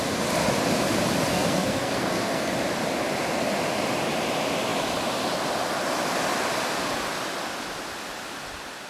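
Surf washing up a sandy beach: a steady rush of breaking waves that fades away over the last few seconds.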